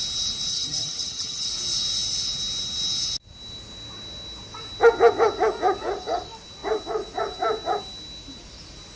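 A dog yapping in two quick runs of short, sharp barks, about eight a second, the second run starting just under two seconds after the first. Before them a steady high hiss stops abruptly about a third of the way in.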